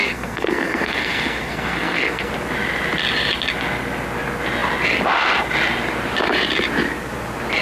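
Low background noise broken by scattered short rustles and scrapes and a few brief hissing bursts, the loudest a little past the middle.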